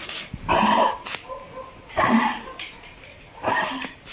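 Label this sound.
dog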